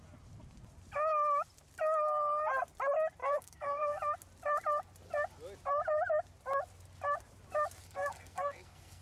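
Beagle hounds baying on a rabbit's scent. Two long drawn-out bawls come first, then a steady run of short chop barks, about two a second.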